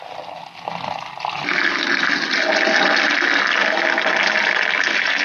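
Melted jaggery syrup pouring onto cooked rice in a pot: a faint, steady liquid trickle that starts a little under two seconds in.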